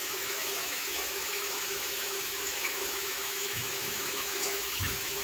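Bathroom tap running steadily into a sink, an even hiss of water with a faint steady hum under it. Two soft knocks come near the end.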